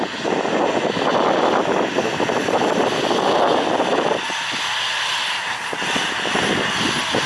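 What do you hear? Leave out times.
A 2011 International WorkStar 4x4 fire tanker's diesel engine running steadily as the truck drives slowly past.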